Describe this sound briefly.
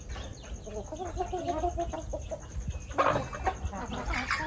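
Hens clucking on and off as they peck for food on the ground, in several short bouts.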